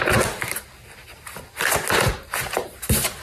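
A deck of tarot cards shuffled by hand: a rapid run of card flicks and clicks for about a second, then quiet, then two shorter runs of clicks.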